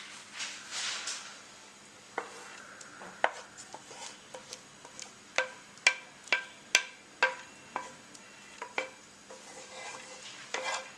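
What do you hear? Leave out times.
A spatula scraping and knocking against a metal pan while thick milk pudding is scraped out of it into a cake tin.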